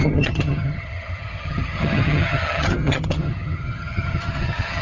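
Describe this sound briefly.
Paslode cordless framing nailer firing ring-shank nails into a wooden ledger board.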